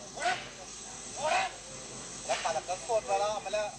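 People's voices: two short calls, then quick chatter near the end, over a steady high hiss.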